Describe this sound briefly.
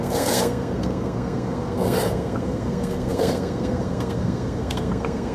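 A person slurping noodles.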